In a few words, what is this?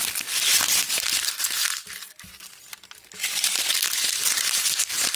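banknote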